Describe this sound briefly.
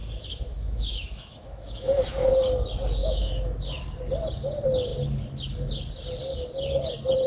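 Birdsong: a dove cooing in short, repeated low notes, with many small birds chirping quickly and continuously high above it.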